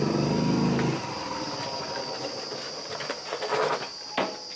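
Motorcycle engine running with a steady low note, dying away a little over half a second in. A few short knocks and a sharp click follow near the end.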